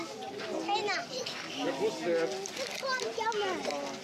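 Several children's voices chattering and calling out, high-pitched and overlapping.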